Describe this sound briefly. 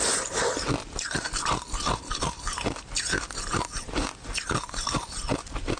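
Ice frozen with basil seeds being bitten and chewed close to a clip-on microphone: rapid, continuous crunching.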